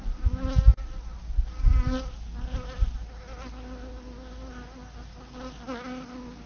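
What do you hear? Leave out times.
Honeybee swarm buzzing: a steady hum with individual bees passing close, their pitch sliding up and down.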